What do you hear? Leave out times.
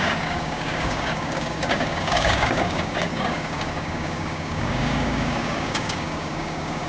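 An off-road SUV's 3.0-litre V6 engine working under load as it crawls over rocks.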